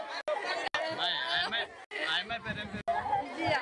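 Several people's voices talking over one another, broken by a few brief drop-outs.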